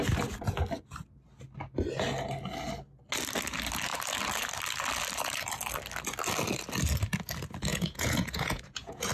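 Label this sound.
plastic bag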